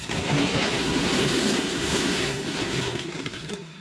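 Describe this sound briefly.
Dried refried bean flakes pouring out of a large metal can into a plastic zip-top bag.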